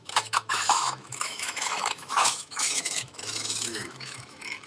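Scissors cutting through a sheet of green colored paper in a run of short, crisp snips as the blades work around a curve to cut out an oval.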